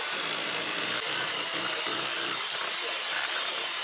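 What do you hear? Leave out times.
Handheld electric mixer running steadily with a high motor whine, its beaters churning a thick batter in a stainless steel bowl.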